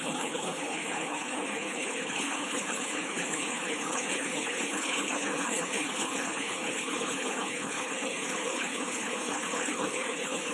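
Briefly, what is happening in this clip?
Homemade wooden chopper mill, driven by a water-pump electric motor, running steadily while grinding dry tobacco: a continuous loud mechanical hum and whir.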